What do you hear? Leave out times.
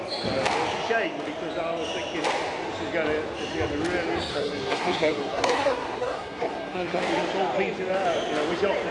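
Indistinct voices talking.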